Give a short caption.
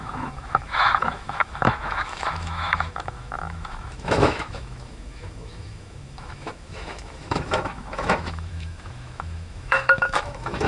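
Hand tools and metal parts being handled: scattered metallic clinks, rattles and scrapes.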